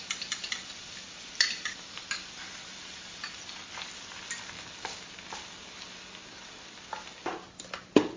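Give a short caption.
Diced potatoes and beaten eggs sizzling in a frying pan, stirred and scraped with a wooden spatula.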